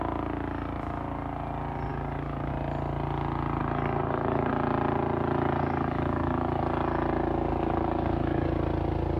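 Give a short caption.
Police helicopter flying overhead.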